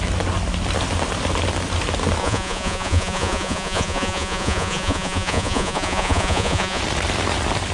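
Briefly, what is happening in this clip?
Rain falling, a dense patter of many small drops, over a steady low hum.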